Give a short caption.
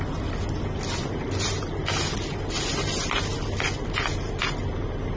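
Eating sounds: a plastic spoon scraping and clicking against a plastic food tray while scooping rice.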